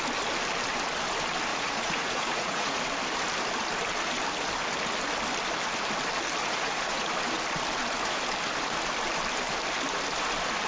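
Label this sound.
background noise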